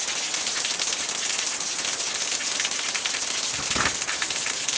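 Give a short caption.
Steady high hiss like rain on a surface.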